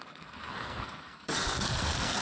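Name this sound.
plastic sheeting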